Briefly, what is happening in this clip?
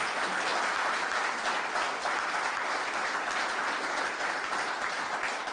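Audience applauding.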